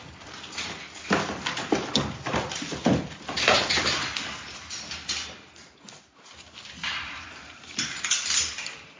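Dalmatian puppies scrabbling and pawing at a metal wire puppy-pen panel: irregular rattling and clinking of the wire mesh. It comes in two bouts, the first from about one and a half to four and a half seconds in and the second around seven and a half to eight and a half seconds in.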